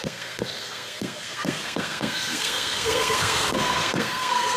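A mallet knocking a concrete floor tile down into its mortar bed to seat it: a series of sharp taps, several in quick pairs, with a pause about halfway through. A faint steady tone comes in behind them about two and a half seconds in.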